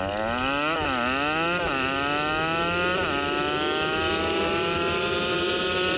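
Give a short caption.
Small single-cylinder four-stroke pit bike engine on the move.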